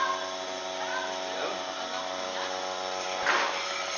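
Vacuum pump of a portable mini milking machine running with a steady hum while its teat cups milk a cow. One sharp knock comes about three and a half seconds in.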